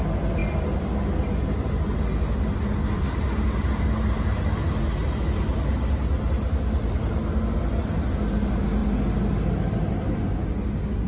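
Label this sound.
train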